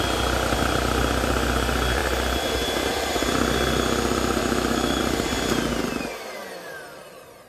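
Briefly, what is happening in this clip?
Lord Eagle electric hand mixer running steadily at speed, its beaters whisking an egg yolk and milk mixture in a stainless steel bowl.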